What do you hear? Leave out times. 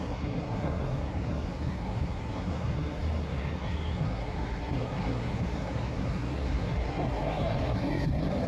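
Steady low rumble of slow, congested city traffic heard from inside a car.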